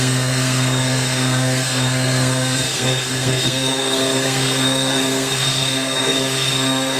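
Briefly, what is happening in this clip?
Milwaukee M12 Fuel orbital detail sander's brushless motor running on its lowest speed (up to 8,000 orbits per minute), its 80-grit sheet pressed down on painted plywood and sanding off the paint.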